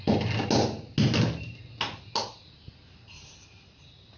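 Stainless steel tumbler knocked against the rim of a steel mixing bowl to tap out the last of the powder: about five sharp metallic taps with a short ring, in the first two and a half seconds.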